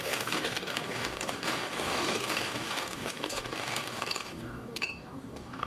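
A bag of granola rustling and crinkling as it is handled, then granola clusters, nuts and chocolate pieces pouring and clattering into a ceramic bowl, with a few sharp clinks about four and a half seconds in.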